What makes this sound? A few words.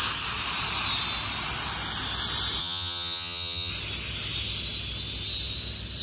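electric ducted fan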